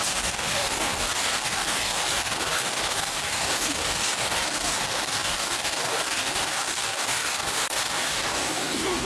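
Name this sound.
stream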